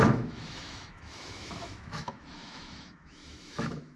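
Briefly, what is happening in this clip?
A string of irregular knocks, thunks and short scraping rubs, like parts being handled and set down.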